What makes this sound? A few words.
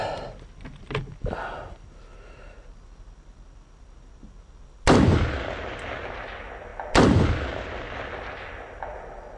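rifle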